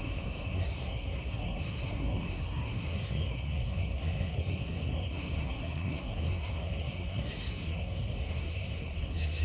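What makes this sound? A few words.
industrial plant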